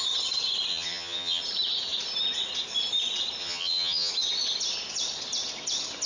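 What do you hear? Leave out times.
Several songbirds calling and singing, high chirps and trills overlapping.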